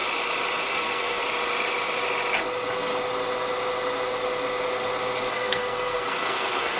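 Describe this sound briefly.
Drill press running with a Forstner bit boring holes in cherry wood: a steady motor hum, with the bit's cutting noise swelling in several spells as it is fed into the wood.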